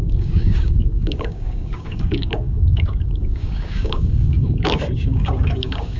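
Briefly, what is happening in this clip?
Wind rumbling on the microphone over small waves lapping at a small boat's hull, with scattered light knocks and ticks at irregular intervals.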